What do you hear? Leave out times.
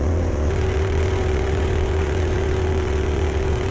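Mokai motorized kayak's engine running steadily at speed through a prototype ES-kape 2.0 muffler.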